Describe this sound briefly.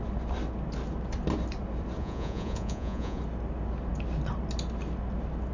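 A few faint, scattered clicks and light knocks over a steady low hum.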